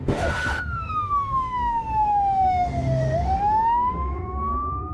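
Ambulance siren in a slow wail: one long falling sweep for about three seconds, then rising again, over a low traffic rumble. A brief burst of hiss comes just before it.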